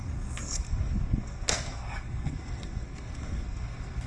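Low wind rumble on the microphone, with one sharp swishing click a little under two seconds in and a few fainter ticks around it.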